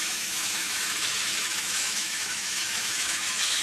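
Hornby Dublo model locomotive running laps of three-rail track: a steady hissing run of its motor and metal wheels on the rails. It runs smoothly, the motor sounding healthy.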